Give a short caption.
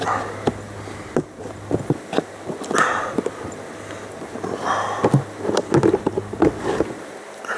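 Close-up hand work with plastic food containers: a series of irregular sharp clicks and knocks with some rustling.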